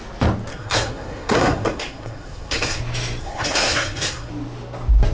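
Dishes and utensils clinking and clattering in a few separate sharp knocks. A low steady hum starts about two seconds in.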